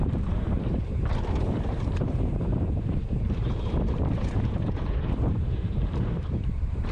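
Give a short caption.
Wind buffeting the camera microphone during a fast mountain-bike run, a loud steady rumble. Scattered knocks and rattles of the bike over rough trail come through it.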